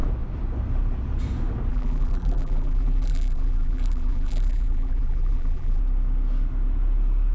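Front-load garbage truck's diesel engine running steadily under hydraulic load as the lift arms work and the packer blade compacts, with about eight short hisses of air at uneven intervals.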